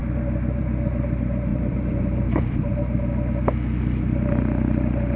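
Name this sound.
airplane engine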